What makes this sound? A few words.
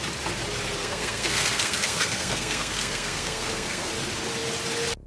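noise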